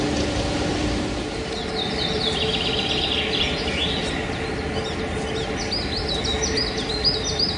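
Woodland birds singing over a steady low background rush: a trill about one and a half seconds in, then a quick series of short rising notes, about four a second, through the last three seconds.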